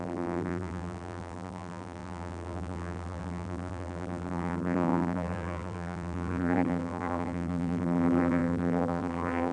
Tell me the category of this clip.
Soundscapes > Other